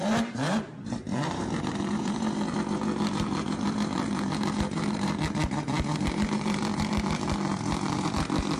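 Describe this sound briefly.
Car engine revved hard through a loud exhaust.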